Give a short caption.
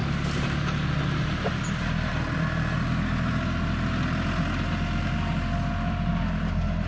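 John Deere farm tractor's diesel engine running steadily under load as its front blade pushes into earth and a tree stump.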